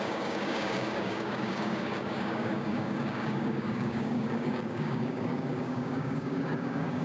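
Vickers VC10 jet airliner flying overhead, its four rear-mounted Rolls-Royce Conway engines giving a loud, steady roar with a low drone.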